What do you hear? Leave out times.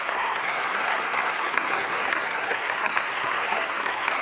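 Audience applauding steadily and loudly, with a few voices calling out over the clapping.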